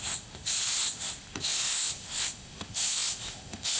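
Rice grains tossed on a round woven bamboo winnowing tray (tampah) and landing back on it, a rushing swish repeated about once a second. It is the traditional winnowing of rice to clean out dirt and chaff.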